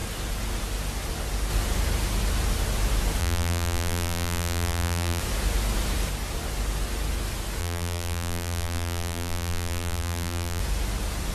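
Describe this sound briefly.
Steady hissing static, like an off-air television after sign-off.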